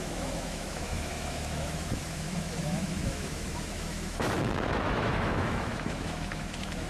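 MultiOne articulated mini-loader's engine running steadily while the machine works. A bit past halfway a sudden loud rushing noise breaks in and fades away over a second or two.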